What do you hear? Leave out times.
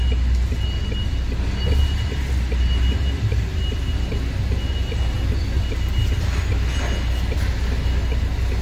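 Lorry's diesel engine running with a steady low rumble as the truck reverses slowly.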